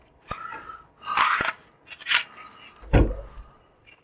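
Handling noise from a new blind's headrail and pull cord being unpacked: a few sharp clicks and short crinkly rustles, with a dull bump about three seconds in.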